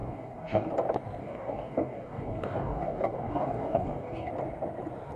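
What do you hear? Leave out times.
Spider spinning amusement ride in motion, heard from on board: irregular knocks and clanks from the ride car over a steady running noise, with voices throughout.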